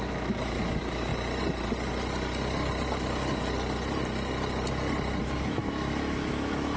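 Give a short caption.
Hero Xpulse 200 4V's single-cylinder engine running at low revs as the motorcycle crawls over a rocky trail. The engine note dips briefly a few times, and there are scattered knocks as the bike rides over stones.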